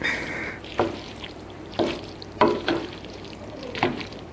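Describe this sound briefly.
Wooden spoon knocking and scraping in a pan of pasta and peas as it is stirred: about eight short, separate knocks and scrapes, irregularly spaced.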